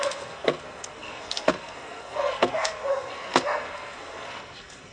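A hand tool chopping into a wooden log as a dugout canoe is hollowed out: a handful of sharp, unevenly spaced knocks. Short whining calls come early on and again in the middle.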